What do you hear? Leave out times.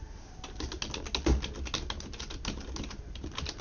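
Computer keyboard typing: bursts of rapid key clicks.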